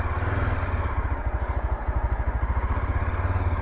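Motorcycle engine running steadily, a dense low pulsing beat.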